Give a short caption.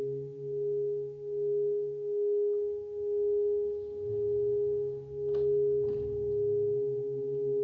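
Singing bowl sounding one steady ringing tone held without decay, with a slow, even wobble in loudness, over quieter lower humming tones.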